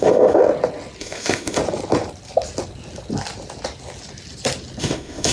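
Packaging being unwrapped by hand: irregular crinkling and rustling, loudest in the first second, with a few sharp crackles.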